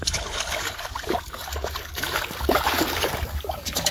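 Shallow muddy water splashing and sloshing irregularly as a small child wades, stoops and grabs at a fish with his hands.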